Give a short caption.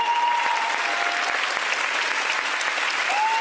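A theatre audience gives a standing ovation, with dense, steady clapping.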